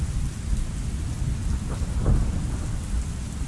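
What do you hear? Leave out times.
Steady rain with several rolls of thunder.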